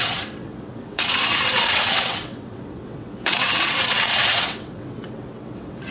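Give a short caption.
Coffee beans clattering into a small electric blade coffee grinder.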